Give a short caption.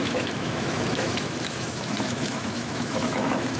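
Butter and eggs frying in a skillet on a gas range: a steady crackling sizzle with scattered sharper pops.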